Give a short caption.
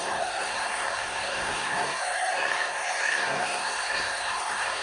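Wahl Professional pet clippers buzzing steadily as they shave through a longhaired cat's thick coat, the pitch sagging briefly a couple of times as the blades bite into the fur.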